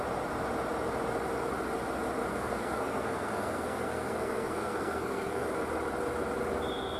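Diesel railcars idling at a platform, the nearest a KiHa 48: a steady engine drone with a constant low hum. A brief high beep sounds near the end.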